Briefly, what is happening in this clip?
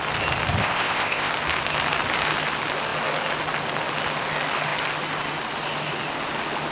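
Steady rain falling, an even hiss.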